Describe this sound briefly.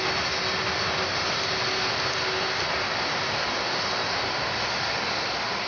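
Boeing 747-400ER's four General Electric jet engines running at taxi power as the airliner passes close by. A steady rushing noise carries high-pitched whines and fades slowly as the aircraft moves on.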